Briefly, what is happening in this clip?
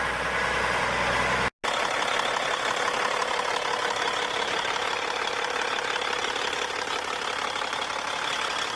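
A Caterpillar 3406E inline-six diesel running as the 1999 Peterbilt 377 tractor drives slowly past.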